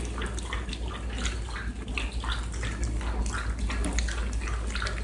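Several puppies eating raw minced meat from one plate: a busy, irregular stream of small wet smacking and chewing sounds.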